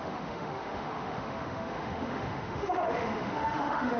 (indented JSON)
{
  "title": "Ostkreuz Station construction from elevated walkway",
  "latitude": "52.50",
  "longitude": "13.47",
  "altitude": "36",
  "timezone": "GMT+1"
}